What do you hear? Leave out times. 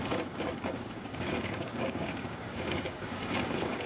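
Rain falling on a moving vehicle, mixed with its road and engine noise, heard from inside the vehicle: a steady rush with many small crackles.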